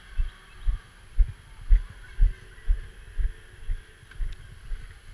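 Walking footsteps on grass carried through a helmet-mounted camera: dull low thumps about two a second, evenly paced, over a faint steady hiss.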